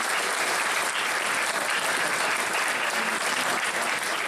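Audience applauding: steady, dense clapping from a roomful of people.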